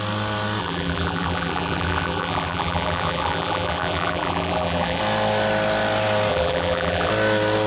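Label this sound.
leaf blower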